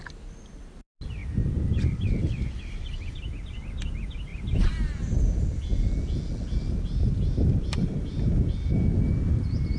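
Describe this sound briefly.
Songbirds chirping in quick runs of short repeated calls, over wind buffeting the microphone.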